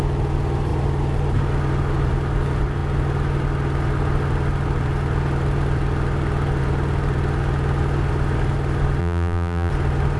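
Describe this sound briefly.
Harley-Davidson Road Glide ST's Milwaukee-Eight 117 V-twin running at a steady pitch, with no revving.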